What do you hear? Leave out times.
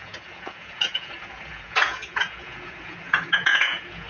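Spinach soup bubbling at the boil in a metal pan, with a utensil knocking and clinking against the pan several times.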